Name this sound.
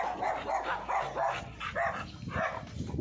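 dog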